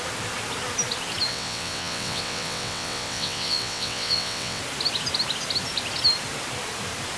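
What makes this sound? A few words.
songbird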